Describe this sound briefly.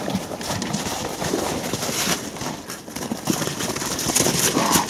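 Wild boar close by, rooting and trampling through snow and leaf litter: busy crackling and rustling with many small clicks and knocks.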